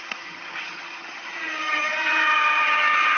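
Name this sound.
router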